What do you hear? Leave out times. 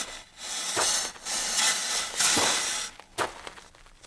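Footsteps crunching on railway gravel ballast: a string of irregular crunches with a few sharp clicks between them.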